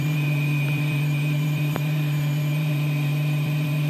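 Steady electrical hum of a powered-up CHMT36VA desktop pick-and-place machine at rest, with one faint tick about halfway through.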